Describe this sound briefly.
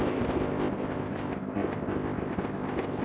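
Aérospatiale AS 332 Super Puma twin-turbine helicopter running on the ground with its rotors turning: a loud, steady noise, with wind buffeting the microphone.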